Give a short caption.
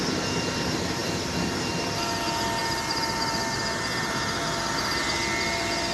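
Military helicopter's engine and rotor noise heard from inside the cabin with the door open, loud and steady, with a constant high whine over it.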